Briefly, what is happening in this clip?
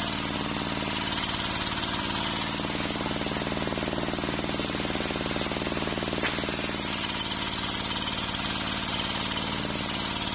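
Homemade circular sawmill running steadily.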